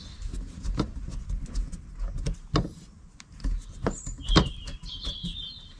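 Scattered small clicks and knocks of a hand screwdriver driving a screw into the aluminium end fitting of a Thule Elite G2 bike rack. The loudest knock comes a little past halfway, followed by a short high chirp.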